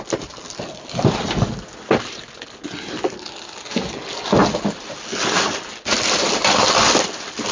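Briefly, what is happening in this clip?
Plastic wrapping crinkling and rustling, with cardboard scraping and scattered knocks, as a boxed robot lawn mower is pulled out of its packaging.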